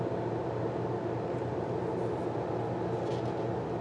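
A steady low hum of background machine noise, with a few faint, soft rustles of paper stickers being handled on a planner page about halfway through and near the end.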